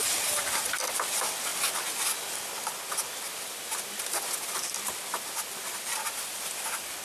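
Mostly quiet, with a few faint, scattered light clicks and taps.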